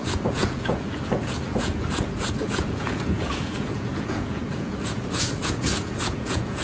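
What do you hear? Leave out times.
Chinese cleaver finely slicing long green onions on a cutting board.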